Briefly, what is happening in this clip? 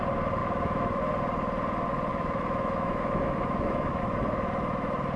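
An engine running steadily at an even speed, a constant hum that holds one pitch throughout.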